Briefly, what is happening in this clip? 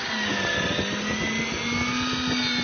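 Electric deep-drop fishing reel winding line in under load.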